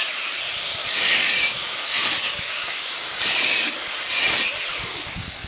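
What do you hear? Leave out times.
Handheld angle grinder's cut-off disc cutting V-notches into the steel side rail of a ladder-type cable tray.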